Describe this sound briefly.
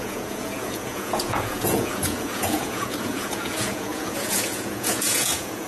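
A spoon knocking and scraping against a bowl and a metal cooking pot as sliced onions are scraped in and stirred into the curry: a few sharp clinks.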